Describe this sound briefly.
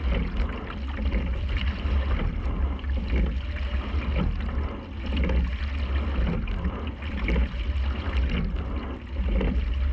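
Racing quad scull being rowed.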